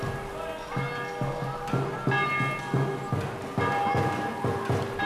Rabo_de_Peixe, kids talking, waves, plastic_percussion, voices, bell_church
Portugal, 30 October